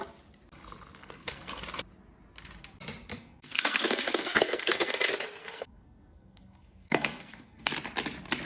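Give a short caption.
Kitchen sounds from fruit-tea making, cut one after another: a knife going into a whole watermelon, liquid pouring and splashing, a glass lid set on a pot, and a screw cap closed on a plastic drink jug.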